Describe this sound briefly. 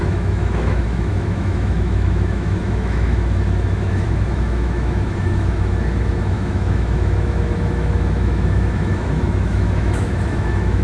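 Inside an MBTA Green Line light rail car running along the track: a steady low rumble of wheels on rail and running gear, with occasional light clicks and rattles.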